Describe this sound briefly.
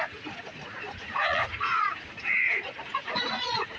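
A flock of desi chickens clucking and calling faintly.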